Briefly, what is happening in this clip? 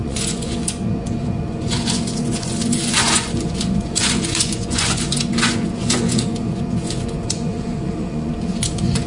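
Knife cutting through a baked puff-pastry patty, the crisp flaky layers crackling in a run of short crunches.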